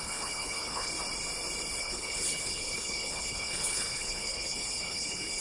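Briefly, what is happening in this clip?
A night-time chorus of crickets and other insects trilling steadily at several high pitches at once.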